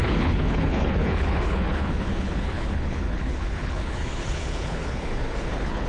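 Jet engines of a Boeing 737 at takeoff power during its takeoff roll: a loud, low, continuous noise that slowly fades as the aircraft moves away down the runway.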